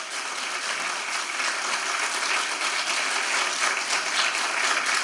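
Audience applauding in a meeting room.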